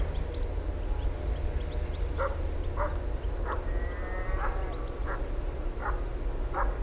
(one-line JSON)
{"title": "in the countryside, Lithuania", "date": "2014-11-19 15:50:00", "description": "just short stop documenting autumnal countryside", "latitude": "55.53", "longitude": "25.56", "altitude": "95", "timezone": "Europe/Vilnius"}